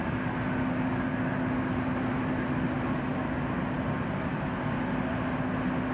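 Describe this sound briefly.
Gas turbines of a Boeing Jetfoil 929-115 running steadily at low speed: an even machine roar with a steady low hum and a thin high whine.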